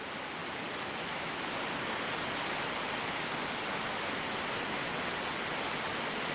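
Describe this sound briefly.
Roar of a broad curtain waterfall, many falls about 20 m high crashing onto rocks: a dense, steady rush of water.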